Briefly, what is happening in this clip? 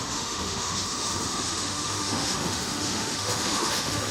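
Turbocharged longtail riverboat engine running at speed.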